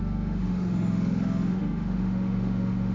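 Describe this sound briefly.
Briggs & Stratton engine of a mini excavator running steadily while the arm and bucket are worked.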